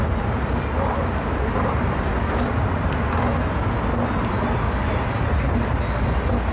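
City street ambience: a steady rumble of passing traffic, with faint voices of passers-by over it.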